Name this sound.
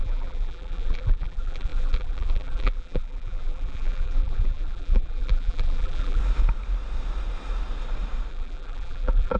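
whitewater rapid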